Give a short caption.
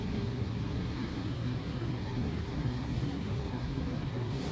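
Freight train of tank cars and covered hoppers rolling past steadily, a continuous noise of wheels on rail.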